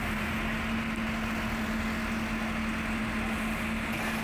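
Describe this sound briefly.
A backhoe loader's engine runs steadily as its bucket breaks apart a building's concrete and wooden walls. Repeated cracking, splintering and crashing of falling debris run all through it.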